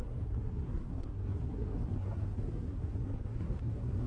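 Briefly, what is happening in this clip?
2007 Harley-Davidson Dyna's Twin Cam 96 V-twin running steadily at cruising speed, under a constant rush of wind and road noise.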